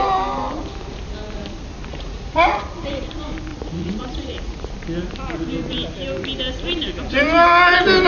beijing, temple of heaven, mann singt
recorded in the evening nov 07, close afer dawn, in between the two main temple buildings. voices of a man singing and a distant voice repeatively shouting
international city scapes - social ambiences and topographic field recordings